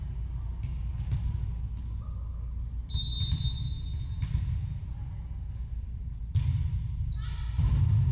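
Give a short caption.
Volleyball match in an echoing gym.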